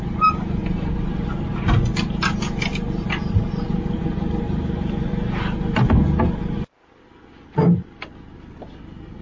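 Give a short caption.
Scattered knocks, clunks and clicks of fishing rods and gear being handled in an aluminium boat, over a steady low hum.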